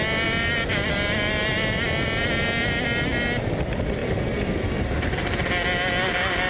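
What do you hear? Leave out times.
Modena Engines 125 cc KZ two-stroke kart engine at racing speed, heard from on board. Its pitch climbs as it accelerates through the gears and falls away when it backs off.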